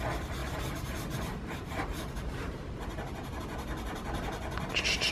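A black felt-tip marker scribbling back and forth on paper to fill in a small solid area. The faint scratchy strokes grow louder near the end.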